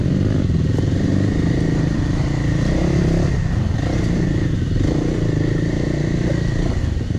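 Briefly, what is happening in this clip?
Kawasaki KLX300R dirt bike's single-cylinder four-stroke engine running under load on a rocky trail.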